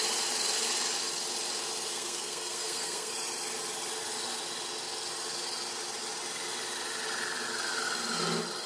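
Wood lathe running while a thin parting tool cuts into a spinning soft white maple box, a steady scraping hiss over the lathe's hum as the box is parted off from the waste. About seven to eight seconds in, a brief falling whine rises above the cut.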